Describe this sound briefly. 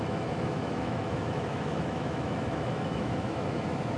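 Steady, unchanging drone of a running fan motor, with a faint hum running through it.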